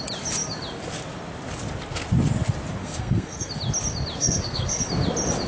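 A songbird repeating a two-note phrase, a high note followed by a lower falling one, about twice a second; it breaks off about a second in and starts again past the halfway mark. Two brief low muffled bumps of noise come in the middle, the loudest sounds here.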